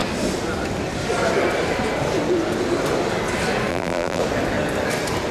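Steady, indistinct chatter of spectators echoing in a large gym, with no single voice standing out.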